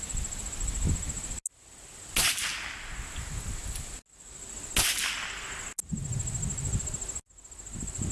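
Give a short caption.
Winchester 94/22 lever-action rifle firing .22 LR SK Pistol Match rounds: five sharp shots, each with a short ring.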